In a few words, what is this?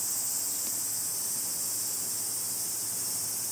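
insects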